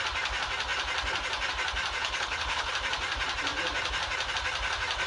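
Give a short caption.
Starter motor cranking a brand-new race engine with its injectors unplugged, so it turns over with an even, rhythmic chug but does not fire. This is dry cranking to prime the oil system before the first start, and it brings the oil pressure up to over a bar.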